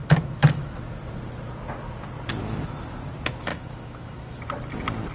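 Keys tapped on a computer keyboard: three quick keystrokes at the start, then single clicks spaced out over the next few seconds.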